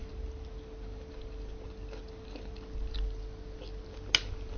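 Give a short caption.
Close-miked eating: chewing and biting, with scattered sharp wet mouth clicks and occasional crunches, from forkfuls of fresh tomato-and-cucumber salad and a piece of lamb bitten off by hand. A steady faint hum lies underneath.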